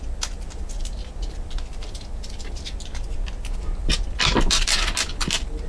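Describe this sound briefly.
Small sharp clicks and scrapes of a jeweller's screwdriver working the screws out of a plastic RC servo case and of screws and parts being set down on a table.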